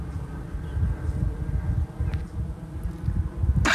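Wind buffeting the microphone, an uneven low rumble, with a short loud burst of hiss near the end.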